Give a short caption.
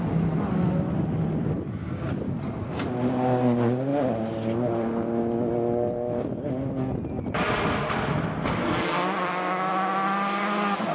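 A string of rally cars driven flat out one after another, among them a Renault Clio, a historic Opel Kadett GT/E and a Citroën DS3. Engines rev up and drop back again and again through gear changes, with some tyre squeal.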